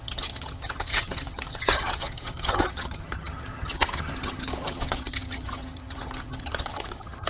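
Foil wrapper of a Panini Select football card pack being torn open and crinkled by gloved hands: faint, dense crackling, busiest in the first three seconds, then softer.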